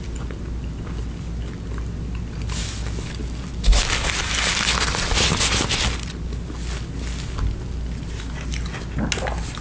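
Close-up chewing of a croissant sandwich filled with chicken salad. From about two and a half to six seconds in there is a louder stretch of crinkling and rustling as a paper napkin is handled. A room air conditioner hums steadily underneath.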